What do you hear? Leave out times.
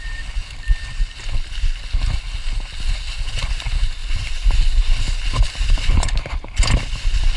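Mountain bike being ridden over a leaf-covered forest trail: a steady low rumble with frequent knocks and rattles as the bike bumps along.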